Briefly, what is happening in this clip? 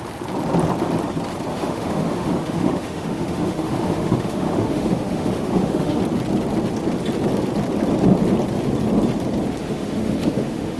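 Thunder rolling over steady rain.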